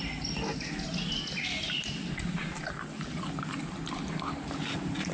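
Golden retriever chewing a slice of fruit: a scatter of faint clicks from its mouth and teeth.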